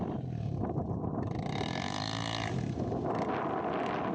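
Honda Tornado dirt bike's single-cylinder four-stroke engine running, with a brief rev that rises and falls about halfway through.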